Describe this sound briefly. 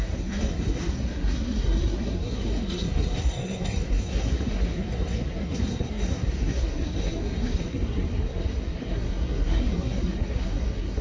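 Freight cars of a long Norfolk Southern manifest train rolling past: a steady low rumble of steel wheels on rail, with occasional clanks.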